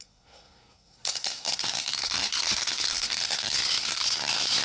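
Two ground firework fountains (anar) spraying sparks. A faint hiss gives way, about a second in, to a loud, dense crackling that keeps going.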